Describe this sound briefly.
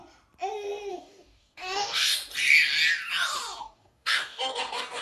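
A toddler laughing hard in long runs of rapid belly laughs, broken by short pauses.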